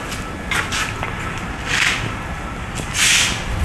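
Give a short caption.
Handling noise of a phone being carried and turned.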